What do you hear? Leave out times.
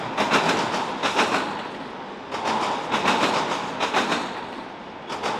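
Freight car wheels pounding over a railroad diamond crossing.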